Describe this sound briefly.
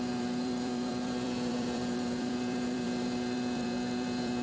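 The McDonnell Douglas MD-82's twin rear-mounted Pratt & Whitney JT8D turbofans, heard from inside the cabin, spooling up for takeoff.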